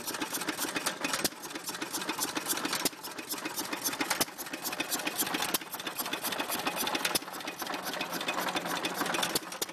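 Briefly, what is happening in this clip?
Amanco hit-and-miss stationary engine running while belted to a wood saw bench.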